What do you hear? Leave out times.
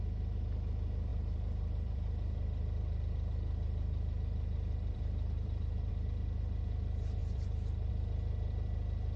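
A narrowboat's engine running steadily at low revs, a deep, even throb as the boat moves slowly along.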